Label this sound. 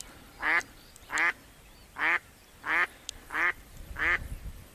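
duck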